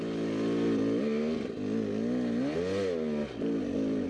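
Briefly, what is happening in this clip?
Dirt bike engine running under constant throttle changes.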